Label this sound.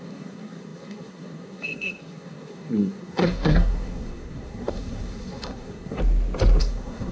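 thermometer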